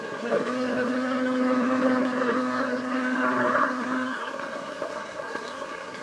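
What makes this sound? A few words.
boat horn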